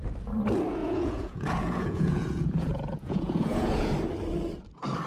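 Loud animal roars, about four in a row, each lasting one to two seconds and running into the next.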